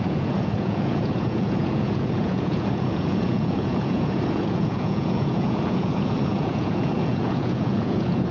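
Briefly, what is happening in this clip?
Bubble-type fish and meat washing machine running: water churning and bubbling steadily in its stainless steel tank as air is blown through it. A faint high tone comes and goes.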